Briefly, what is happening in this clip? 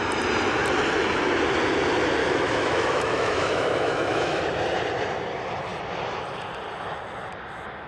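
Boeing 737-700 BBJ jet on landing approach.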